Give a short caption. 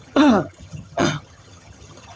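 Gentle seawater lapping and trickling over the shallow rocky shore. Two short voice sounds from a man stand out.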